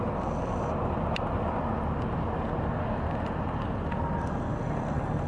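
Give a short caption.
Steady low rumble of a car engine idling, with a few faint clicks.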